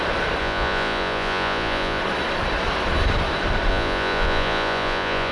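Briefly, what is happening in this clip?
Boeing 747-8 airliner's four GEnx jet engines running at taxi power: a steady rush of jet noise with a thin high whine.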